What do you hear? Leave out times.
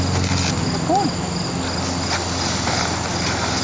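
Insects droning steadily in the background over a low steady hum.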